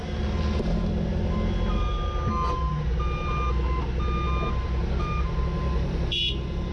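John Deere 210G excavator's diesel engine running steadily under a dump truck's backup alarm, which beeps on and off at two alternating pitches as the truck reverses into place. A brief sharp hiss comes about six and a half seconds in.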